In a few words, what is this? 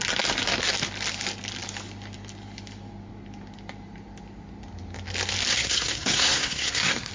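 plastic packaging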